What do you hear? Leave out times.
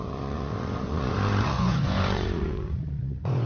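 Motorcycle riding a gravel track, first heard from on the bike as a dense engine and road rumble.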